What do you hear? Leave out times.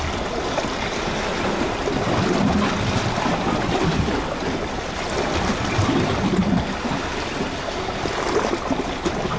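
Small sea waves washing against shoreline rocks.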